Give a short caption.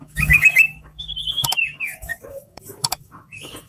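Yellow-vented bulbul (trucukan) singing.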